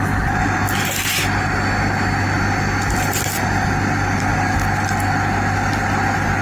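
A slice of sourdough bread handled on baking paper: a short scraping rustle about half a second in and a faint click a little later, over a steady low background hum.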